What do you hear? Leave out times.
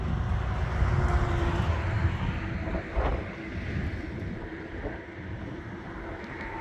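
Wind buffeting the microphone over a steady distant rumble of traffic.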